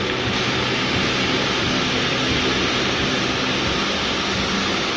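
French steam train at close range, a steady hiss and rumble with a faint low hum and no clear change or whistle.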